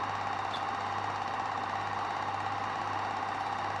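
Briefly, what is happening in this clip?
Steady mechanical whirring clatter of a film projector running, even and unchanging throughout.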